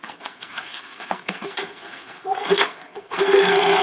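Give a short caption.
Industrial single-needle sewing machine stitching denim in three short runs.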